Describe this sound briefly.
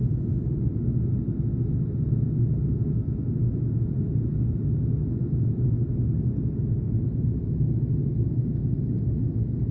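Steady cabin rumble of an Airbus A330-300 in flight, heard from a window seat beside the wing-mounted engine.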